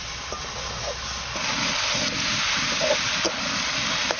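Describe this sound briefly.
Marinated duck meat sizzling as it fries in hot oil in a karahi, with a metal spatula scraping and clicking against the pan as it is stirred.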